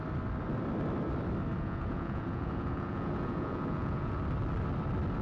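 Mondial 125 KT motorcycle's single-cylinder engine running steadily, under a heavy rumble of wind on the microphone.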